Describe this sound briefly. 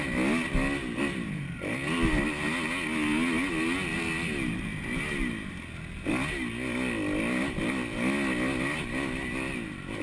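Kawasaki KX250F four-stroke single-cylinder motocross engine under hard riding, its pitch repeatedly climbing and dropping as the throttle is opened, shifted and rolled off.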